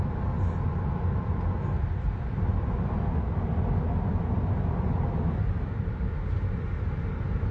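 Steady road and tyre noise with wind rush inside a Tesla electric car's cabin while it cruises at motorway speed.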